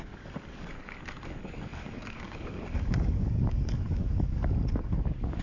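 Downhill mountain bike ridden fast on a dirt forest trail: wind buffeting the camera microphone and a rolling rumble of tyres on dirt, with many small clicks and knocks as the bike rattles over roots and rocks. The rumble grows louder from about two and a half seconds in.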